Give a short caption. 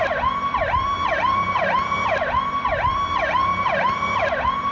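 Police siren sounding its Powercall tone.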